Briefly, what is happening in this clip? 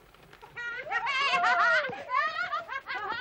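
A faint scuffling background with scattered light clicks.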